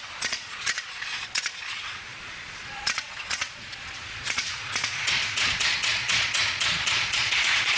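Paintball markers firing: a few scattered single shots at first, then, from about four and a half seconds in, a steady string of shots at about four a second.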